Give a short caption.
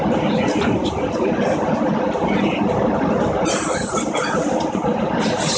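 Steady drone of offshore platform machinery, several fixed hum tones held throughout, with a few brief clattering bursts now and then.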